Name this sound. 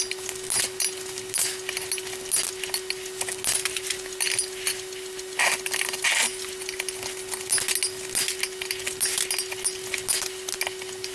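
side cutters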